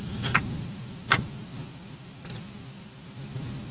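Computer mouse clicking a few times against near silence: single faint clicks, the loudest about a second in, and a faint quick double click about halfway through.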